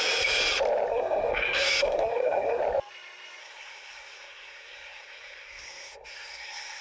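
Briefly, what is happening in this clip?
Small electric motors of a 1/14-scale RC excavator whining steadily as it works, the pitch and loudness jumping abruptly several times.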